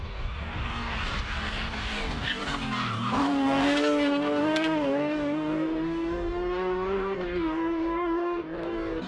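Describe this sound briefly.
Rally cars driven flat out one after another, among them a Lancia Delta Integrale and a BMW E30, their engines revving hard and rising and dropping in pitch with gear changes and lifts, over the rush and spray of tyres sliding on loose gravel.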